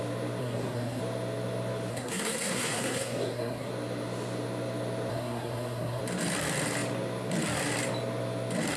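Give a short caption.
Industrial straight-stitch sewing machine binding a fabric edge: the motor hums steadily, broken by about eight short runs of stitching.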